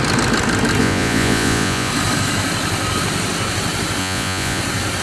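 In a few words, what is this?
diesel engine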